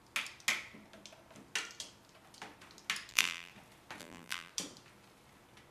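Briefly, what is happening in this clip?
Fluted pastry cutter wheel rolling through a sheet of partly baked cracker, scoring it into crackers.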